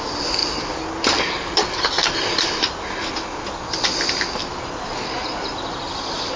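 A quick run of sharp clicks and knocks about one to two and a half seconds in, with a few fainter ones a little later, over a steady background hiss.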